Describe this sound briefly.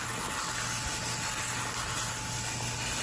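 Water at a rolling boil in a cooking pot, a steady bubbling hiss, while dry vermicelli is tipped in from its packet.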